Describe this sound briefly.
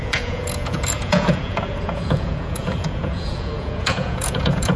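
Socket ratchet wrench clicking as it loosens the 10 mm bolts holding the accelerator cable bracket.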